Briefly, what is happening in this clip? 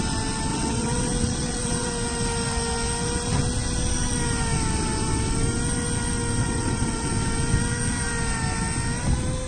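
Shimano Beast Master 9000 electric fishing reel's motor whining steadily as it winds line in, its pitch dipping and recovering a few times under changing load.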